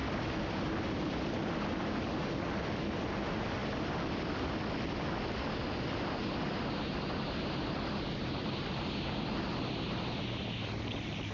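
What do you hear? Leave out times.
Wind rushing over the microphone of a Kawasaki Z750 being ridden at speed, with its inline-four engine running underneath.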